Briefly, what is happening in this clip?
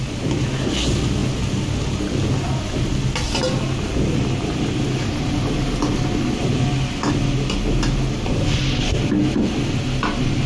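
Thin fish curry broth bubbling at a simmer in an iron karai.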